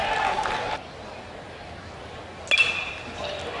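A single sharp metallic ping of an aluminium baseball bat striking the ball, ringing briefly, about two and three-quarter seconds in. The ball is struck on the handle. Before it there is only a faint crowd murmur that drops almost to silence.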